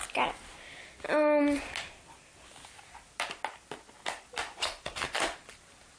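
Plastic toy guns being handled and put together: a string of sharp separate clicks and knocks in the second half, with one short steady tone about one and a half seconds in.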